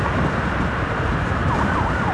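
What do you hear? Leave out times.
Motorcycle riding at steady highway speed: engine and tyre noise under a constant rush of wind on the microphone.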